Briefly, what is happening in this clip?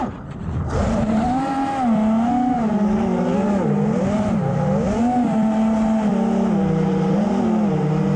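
FPV racing quadcopter's motors and propellers whining as heard from the onboard camera, the pitch rising and falling constantly with the throttle.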